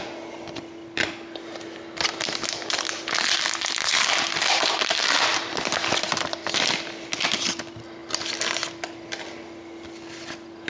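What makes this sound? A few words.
card pack wrapper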